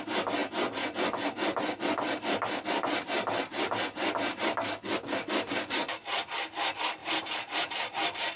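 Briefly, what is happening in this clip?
Hand saw cutting wood in quick, even back-and-forth strokes, in three bouts.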